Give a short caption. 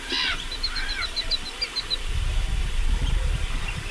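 Arctic terns calling.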